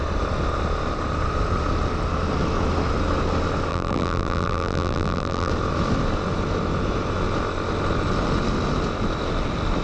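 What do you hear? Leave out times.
Yamaha Lander 250 single-cylinder four-stroke motorcycle engine running steadily at cruising speed, heard under loud, continuous wind rush on a helmet-mounted camera.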